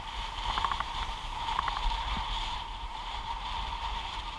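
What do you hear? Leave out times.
Wind buffeting the microphone and water rushing and splashing under a windsurf board planing fast through rough, broken sea.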